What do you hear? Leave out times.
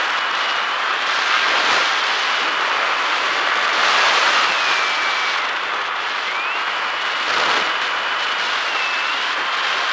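Bixler 1.1 RC foam glider's electric motor and pusher propeller, heard from its onboard camera: a steady high whine that steps up and down in pitch several times as the throttle changes, over loud wind rush.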